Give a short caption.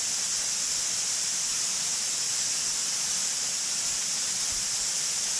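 Fudo Falls, a narrow waterfall splashing down a rock face, giving a steady rushing hiss that sits high in pitch and does not change.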